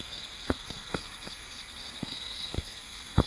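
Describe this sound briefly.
Insects chirping at night in a steady, high, rapidly pulsing chorus.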